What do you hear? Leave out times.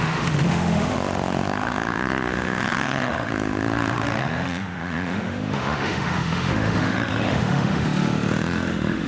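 Motocross dirt bike engines racing on a snow track, several machines at once. They rev up and drop back over and over through corners and gear changes, with the pitch rising and falling as bikes pass.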